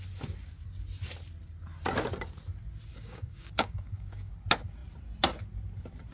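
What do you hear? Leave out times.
Machete blade striking sugarcane stalks.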